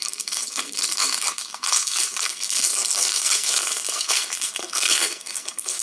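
The plastic wrapper of a Little Debbie Swiss Roll crinkles and tears as it is pulled open by hand: a dense, uneven run of sharp crackles that gets louder after about a second.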